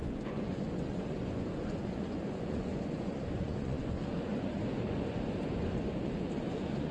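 Tropical Storm Pabuk's wind buffeting the microphone along with falling rain: a steady, unbroken rush with a heavy low rumble.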